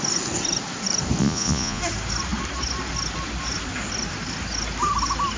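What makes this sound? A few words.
insect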